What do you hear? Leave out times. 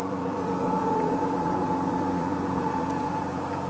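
Bobcat S160 skid-steer loader's diesel engine running steadily as it pushes snow and manoeuvres, with a few faint knocks.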